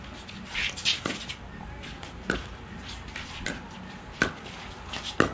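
Pickleball paddles striking a plastic pickleball back and forth in a rally: several sharp pops, roughly a second apart.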